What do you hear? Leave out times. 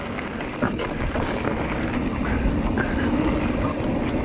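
Giant Trance E+3 electric mountain bike riding down a dirt trail: steady tyre noise over the ground and rattling from the bike, with occasional sharp knocks, and wind on the microphone.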